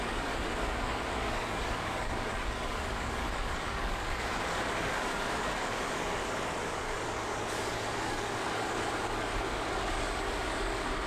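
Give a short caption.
Diesel engine of a John Deere 9510R articulated four-wheel-drive tractor running under load as it pushes and packs corn silage with a dozer blade.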